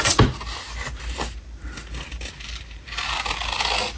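Scissors cutting through patterned craft paper: a few sharp snips in the first half second, then fainter, irregular rasps of the blades sliding along the paper.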